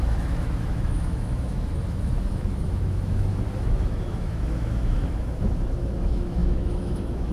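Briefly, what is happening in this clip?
A vehicle's engine and road noise while driving through traffic: a steady low rumble, with the engine's pitch rising and falling as it speeds up and slows.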